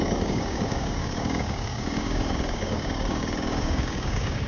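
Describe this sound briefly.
Dirt bike engine running and revving up and down as the bike is ridden slowly over rough ground.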